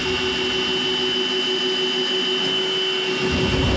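Electric drum drain-cleaning machine running steadily, its motor whining as the coiled steel cable spins and is fed into a kitchen sink drain. The low rattle of the cable drops away for a couple of seconds in the middle, then comes back.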